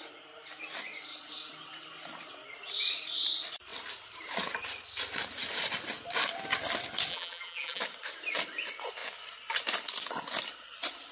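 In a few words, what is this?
rustling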